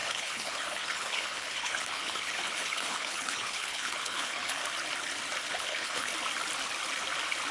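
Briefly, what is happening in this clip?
Shallow creek water trickling and spreading over a dry gravel-and-rock bed as rain runoff fills it, the flow getting slowly louder, with a few sharp ticks scattered through it.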